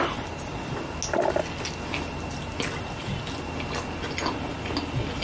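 Mouth chewing a bite of rotisserie chicken drumstick: faint, scattered wet clicks and smacks.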